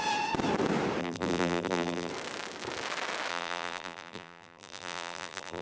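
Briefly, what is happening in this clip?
Aerial fireworks.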